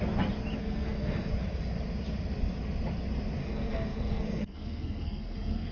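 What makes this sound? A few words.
insects and bird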